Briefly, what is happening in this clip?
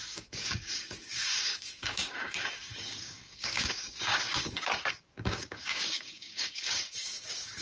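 Sheets of scrapbooking paper being leafed through and handled: faint rustling with irregular soft swishes and taps.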